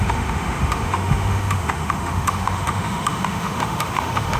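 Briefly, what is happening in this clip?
Spotted Saddle horse's hooves clip-clopping in a quick, even gait on a paved road.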